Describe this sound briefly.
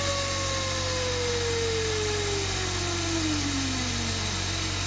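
Homemade radial-turbine turbojet engine running down: a steady whine holds.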